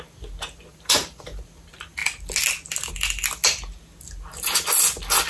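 A person chewing and biting into a crawfish and mussel seafood boil, close to the microphone: irregular wet smacks and crunches, loudest about four and a half seconds in.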